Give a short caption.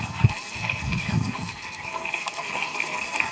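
Liquid poured from a bucket through a plastic-bottle funnel and pipe into a plastic barrel.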